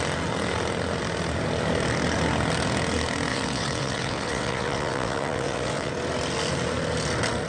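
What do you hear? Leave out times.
Many riding lawn mower engines running together as a steady, dense drone.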